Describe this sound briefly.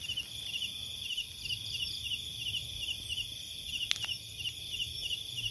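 Night insects chirping: a cricket repeating quick paired chirps over a steady high insect whine. A few scattered sharp clicks and a low rumble sit underneath.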